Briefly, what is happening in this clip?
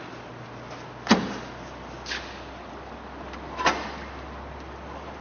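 Sharp plastic clicks and knocks as the fuel-line quick-release connectors are unclipped and pulled off a Renault Megane 3 diesel fuel filter, about four in all.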